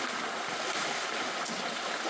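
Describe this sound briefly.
African elephants wallowing in a muddy waterhole.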